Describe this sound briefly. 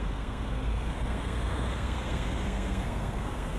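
Busy city road traffic: cars, a black cab and vans passing and pulling away from traffic lights, a steady rumble of engines and tyres with a few louder swells as vehicles go by.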